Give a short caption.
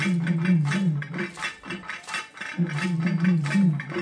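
Folk-dance accompaniment with no singing.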